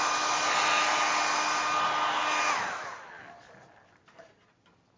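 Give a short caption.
Hand-held hair dryer blowing on freshly applied leather paint to dry it: a steady rush of air with a motor whine.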